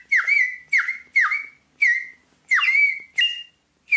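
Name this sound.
water whistle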